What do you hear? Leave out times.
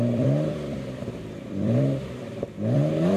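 Nissan Skyline GT-R R33's RB26DETT 2.6-litre twin-turbo straight-six revved while parked, heard right at the exhaust tip.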